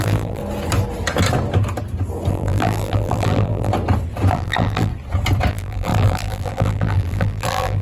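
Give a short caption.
Irregular clicks, taps and rattles of the sheet-metal chassis and plastic parts of an HP dc7600 ultra-slim desktop being handled and pulled apart by gloved hands, with a low steady hum underneath.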